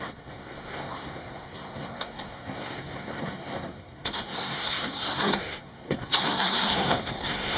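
Cab curtain being handled: fabric rustling and swishing with a few light clicks, loudest in two stretches about halfway through.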